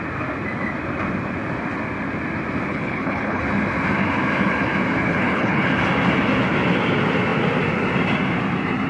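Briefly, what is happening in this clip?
Freight train passing on the rails, its wagons' wheels rolling continuously.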